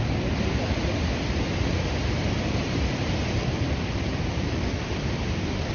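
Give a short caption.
Steady rush of white water pouring over rocky rapids at a waterfall, an even, unbroken noise.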